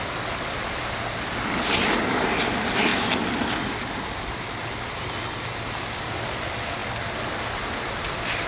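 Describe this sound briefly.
Steady rushing outdoor background noise.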